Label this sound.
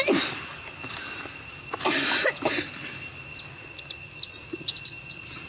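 cough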